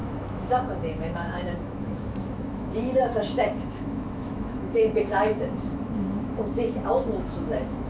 zurich, inside train, weird speech
woman holding a strange speech to nobody in particular. inside train restaurant, train zurich - zurich airport. recorded june 15, 2008. - project: "hasenbrot - a private sound diary"